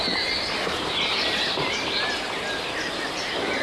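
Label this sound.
birds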